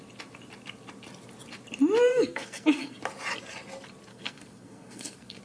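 A person chewing a mouthful of hot pot udon noodles, with many small wet clicks and smacks. About one and a half seconds in comes a short closed-mouth hum that rises and then falls in pitch, followed by a brief second vocal sound.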